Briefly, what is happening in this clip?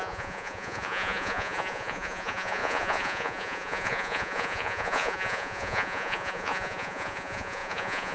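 Bicycle rolling along a narrow gravel path: steady tyre noise on the grit, with scattered small clicks and rattles from the bike.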